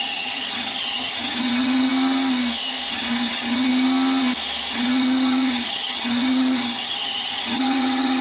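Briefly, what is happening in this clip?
Angle grinder clamped in a vise running a wire wheel brush, with small screws held in pliers pressed against the wheel to clean off rust; the motor's steady hum sags in pitch again and again as each part is pushed onto the wheel.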